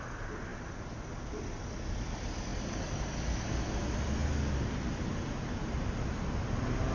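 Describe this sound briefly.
Road traffic at a city intersection: cars driving and turning past.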